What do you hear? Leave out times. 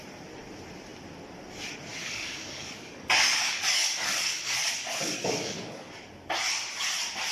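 Wallpaper being rubbed flat against a ceiling: a quiet start.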